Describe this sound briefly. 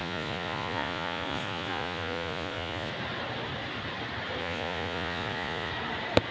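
Indistinct murmur of voices over a steady background hiss.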